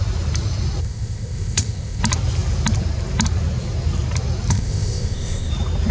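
A steady low rumble with a few sharp clicks scattered through it.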